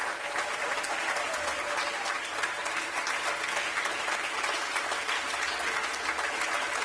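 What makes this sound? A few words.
crowd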